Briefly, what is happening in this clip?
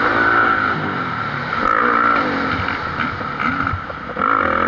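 Motocross bike engine heard from a camera riding on the bike, revving up and dropping back again and again as the rider opens and closes the throttle around the track.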